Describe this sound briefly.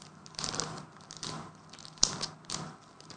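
Foil trading-card booster packs crinkling and rustling in scattered bursts as they are handled and spread out on a playmat.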